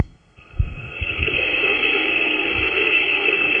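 A sharp click, then a steady hiss over a telephone-line recording that swells up about a second in and holds, between two recorded phone messages.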